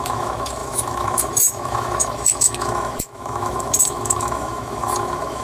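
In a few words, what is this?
milling machine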